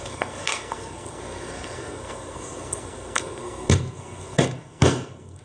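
A hammer striking a roofing nail into asphalt shingles. A few light taps are followed by three hard blows about half a second apart near the end.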